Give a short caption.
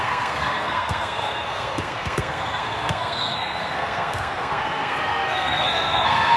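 Echoing din of a large hall full of volleyball courts: balls being bounced and struck, with a steady murmur of voices, and a few louder, sharper ball hits standing out.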